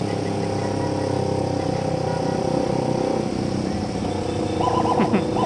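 Yamaha R15's single-cylinder engine running steadily as the bike rides along, with other motorcycles close by. Brief warbling sounds join in about five seconds in.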